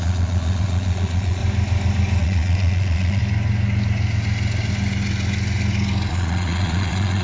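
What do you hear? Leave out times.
Air horn of a BNSF GE ES44AC diesel locomotive sounding the grade-crossing signal.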